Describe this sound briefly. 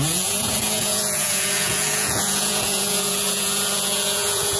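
Car burnout: a few quick blips of the throttle.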